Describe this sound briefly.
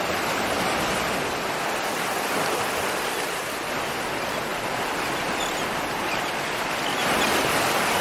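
Ocean surf.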